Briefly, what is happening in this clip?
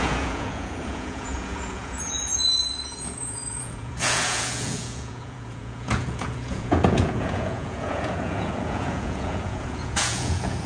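Rear-loader recycling truck at work.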